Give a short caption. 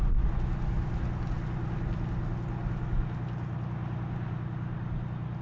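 A steady low hum.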